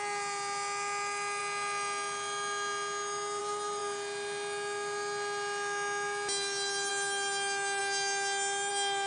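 Table-mounted router running at full speed with a steady high whine, as a cedar box is fed against a round-over bit with a lip. The pitch steps slightly about two-thirds of the way through.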